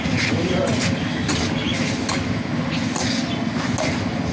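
Butcher's knife cutting through a large slab of beef and knocking against a wooden stump chopping block: four short, sharp knocks a little under a second apart, starting about one and a half seconds in.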